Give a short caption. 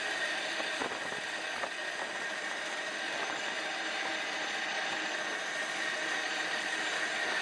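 Open tarabita cable-car cage travelling along its steel cable: a steady rushing whir with a faint held tone, and a few scattered clicks.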